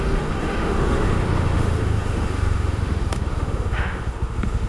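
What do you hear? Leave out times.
Road vehicle noise with a heavy, steady low rumble.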